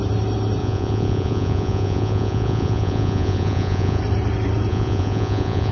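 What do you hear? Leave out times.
John Deere 9670 STS combine running, its diesel engine loud and steady.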